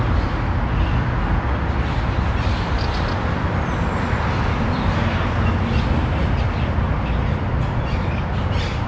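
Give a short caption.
City park ambience: a steady hum of nearby urban traffic, with small birds chirping now and then over it.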